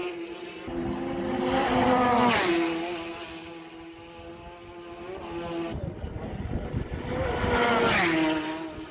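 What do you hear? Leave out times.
Four racing superbikes pass one after another at full speed, each a high-revving engine note that drops sharply in pitch as it goes by. A lower engine drone carries on between the passes.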